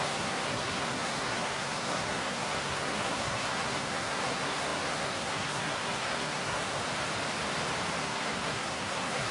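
Whitewater rapids of a mountain river rushing past, a steady, even noise with no change.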